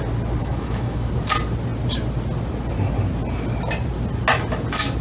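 Thin plastic curve masking tape being pulled and pressed onto a painted motorcycle fuel tank, heard over near-silent room tone. It makes four brief crisp ticks: one about a second in, then three close together near the end.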